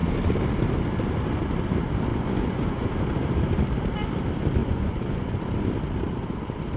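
Honda Dio scooter riding through city traffic: a steady low rumble of its small engine and road and wind noise on the camera microphone. A brief faint horn sounds about three and a half seconds in.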